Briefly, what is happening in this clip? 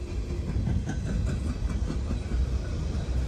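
Freight train of open-top coal hopper cars rolling past close by.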